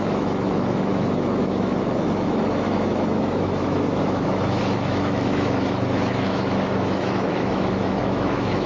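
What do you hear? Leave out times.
Fire department helicopter flying past, its rotor and engine noise running steadily.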